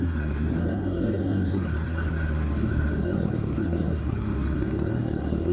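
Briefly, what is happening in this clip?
2006 Honda CRF250R single-cylinder four-stroke dirt bike engine running hard while ridden, the revs climbing and dropping.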